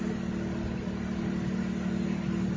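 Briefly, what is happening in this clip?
A steady low hum with a constant hiss underneath, unchanging throughout.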